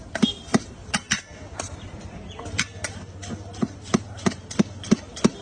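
Steel tin clanking in a steady rhythm, about three sharp knocks a second, as jhal muri is tossed and mixed inside it.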